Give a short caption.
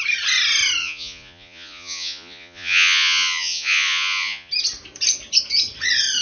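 Alexandrine parakeets squawking: harsh calls, each falling in pitch, repeated over and over.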